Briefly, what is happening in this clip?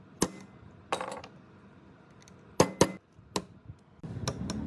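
Hammer striking a steel pin punch to drive rivets out of a rusty saw frame clamped in a bench vise.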